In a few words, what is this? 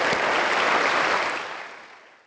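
applause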